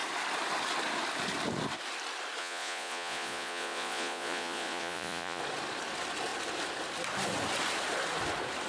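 Steady rush of water pouring from a tube well's outlet pipe into a concrete tank, with swimmers splashing in it. A single sharp click about six and a half seconds in.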